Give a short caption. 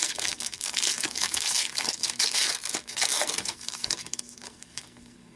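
Shiny foil wrapper of an Upper Deck hockey card pack crinkling and crackling as it is handled and torn open.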